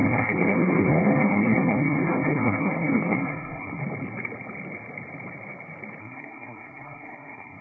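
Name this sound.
water splash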